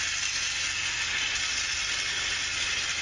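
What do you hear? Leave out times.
Water running steadily from a hose into a bathing tub as it fills, over the steady hum of the electric water pump that feeds the hose.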